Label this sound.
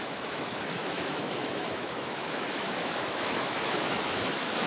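sea waves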